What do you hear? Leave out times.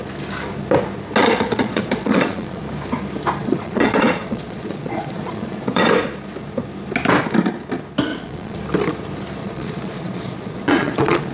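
Stainless steel pots, pans and dishes clanking and clinking against each other and the sink as they are washed by hand, in irregular knocks.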